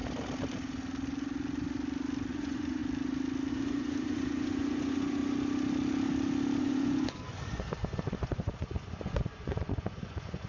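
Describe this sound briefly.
Honda Twister 110cc single-cylinder four-stroke running on the road with its air filter removed, which gives it a louder, racier intake note.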